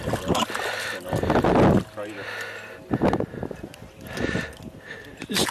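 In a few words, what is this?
water splash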